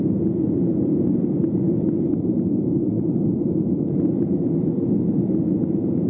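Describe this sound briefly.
Steady cabin noise inside a Boeing 737-800 in flight: a low, even rush of airflow and its CFM56-7B engines heard through the fuselage.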